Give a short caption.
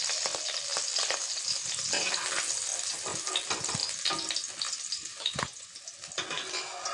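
Cauliflower florets sizzling in hot oil in a metal kadai, with a metal ladle stirring and clicking against the pan.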